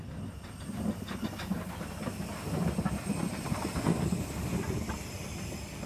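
Hunslet Austerity 0-6-0 saddle-tank steam locomotive No. 198 'Royal Engineer' running slowly past, steam hissing over a low steady hum, with clanks and knocks from the wheels and rods on the rails. It grows louder and is loudest about four seconds in.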